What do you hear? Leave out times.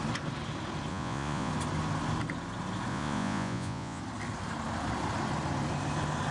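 Truck engine running under load.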